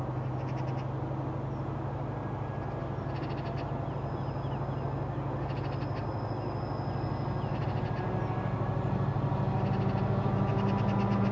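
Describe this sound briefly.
Class 70 diesel locomotive's GE PowerHaul V16 engine working hard with a loaded container train, a deep steady engine drone that grows gradually louder as the locomotive approaches. Birds call faintly in the background.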